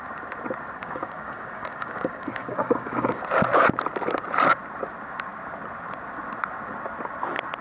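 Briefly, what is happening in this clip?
Footsteps crunching and scraping over wet, burnt debris and rubble, over a steady hiss.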